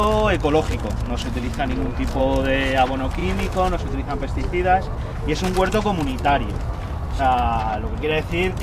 Pacífico Puente Abierto - Transecto - Huerto Adelfas